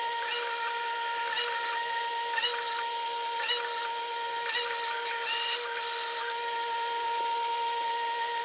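Taig CNC mill cutting an aluminium plate with a small end mill: a steady machine whine from the running spindle and motors, with a brief change in the cutting sound about once a second.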